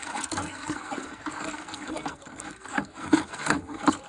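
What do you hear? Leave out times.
Sugar and water being stirred with a pole in a plastic bucket: steady sloshing and swirling as sugar syrup for bee feed is mixed.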